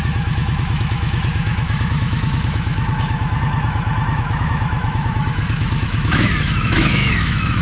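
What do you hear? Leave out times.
Liquid-cooled 1133 cc V-twin of a 2019 Indian Scout Bobber idling steadily, with an even, pulsing low rumble.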